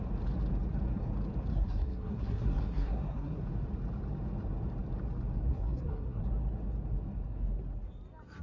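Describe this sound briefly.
A vehicle driving over a desert dirt track: a steady low rumble of engine, tyres and wind without letup.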